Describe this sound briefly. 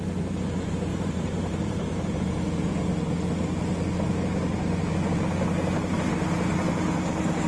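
Diesel engines of tracked heavy equipment, excavators and a crawler bulldozer, running close by with a steady low drone that grows louder over the first part.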